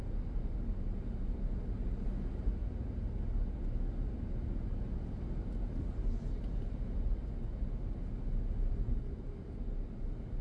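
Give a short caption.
Car driving on an open road, heard from inside the cabin: a steady low rumble of engine and tyre noise.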